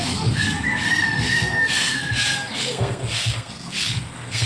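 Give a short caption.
Outdoor animal sounds.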